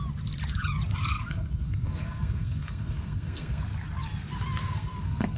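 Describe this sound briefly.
Steady low rumble of wind buffeting the microphone.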